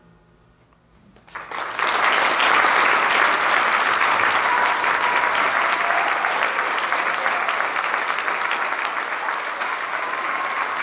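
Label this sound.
applause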